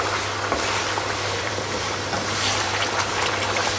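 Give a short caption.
Chicken pieces frying on high heat in oil and ghee in a deep pan: a steady sizzle with scattered crackles.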